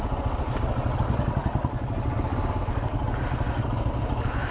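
Motorcycle engine running steadily at low speed, with a rapid low pulsing.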